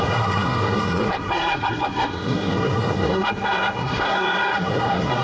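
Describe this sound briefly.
Several vehicle horns honking, in repeated short toots and some longer held blasts that overlap, over crowd chatter.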